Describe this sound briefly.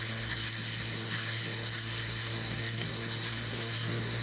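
Vermeer BC700 wood chipper's engine running steadily at high speed.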